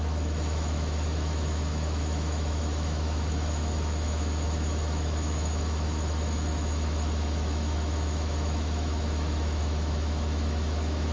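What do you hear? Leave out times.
Vans RV-7A's piston engine and propeller running steadily in cruise, heard from inside the cockpit as an unchanging drone with a strong deep hum and a faint high whine.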